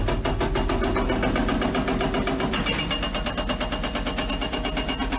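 Excavator running, heard from inside its cab: a steady machine sound with a fast, even pulsing over a deep rumble.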